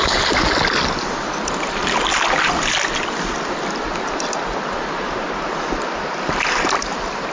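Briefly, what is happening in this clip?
Splashing from a small hooked rainbow trout being played and landed in a stream, over the stream's steady flow.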